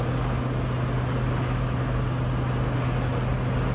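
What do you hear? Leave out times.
Large truck engines idling.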